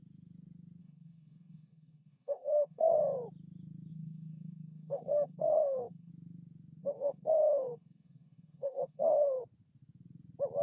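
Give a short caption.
Spotted dove (terkukur) giving its loud territorial coo over and over.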